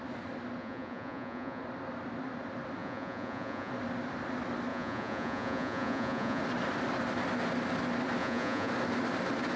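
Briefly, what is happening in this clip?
Montreal metro Azur rubber-tyred train arriving at the platform.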